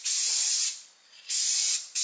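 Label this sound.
spray paint can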